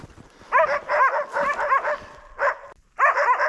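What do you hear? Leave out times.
Hunting laikas barking fast and continuously, typical of dogs holding a moose at bay.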